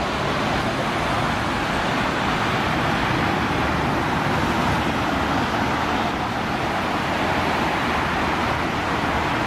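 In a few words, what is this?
tram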